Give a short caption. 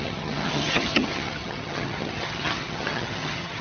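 Wind and sea water rushing past a Leopard 45 sailing catamaran under way, over a steady low drone from its diesel engines as it motor-sails.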